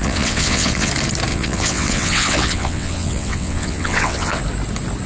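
A steady low rumble throughout, with faint scattered clicks and rustles as a wire-mesh fish trap is shaken and emptied of snails and small fish into a plastic bucket.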